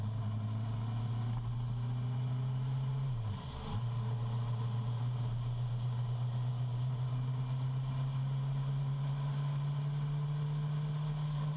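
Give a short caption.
Suzuki Bandit 650's inline-four engine running under way on the open road.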